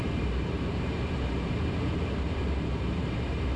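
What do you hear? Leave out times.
Cabin drone of a Dash 8-400's Pratt & Whitney PW150A turboprop engines and propellers running steadily, heard from inside the passenger cabin. It is a constant low hum with steady tones and no change in level.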